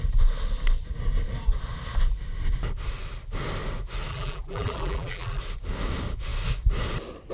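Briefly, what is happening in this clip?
A person scrambling over rocks and loose scree: scuffs and steps on stone over a low rumble on the close camera microphone.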